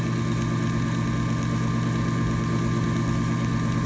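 Brand-new 2 RPM pellet stove auger gearmotor, a better ball-bearing motor with heavy magnets and a sealed output shaft, running unloaded with a steady, low, pretty quiet hum and no clanking: the sound of a healthy auger motor.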